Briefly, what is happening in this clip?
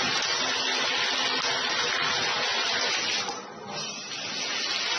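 Handheld shower spraying water into a bathtub.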